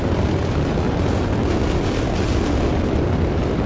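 Space Shuttle Discovery's two solid rocket boosters and three main engines at full burn during ascent: a loud, steady, deep rocket roar with crackling.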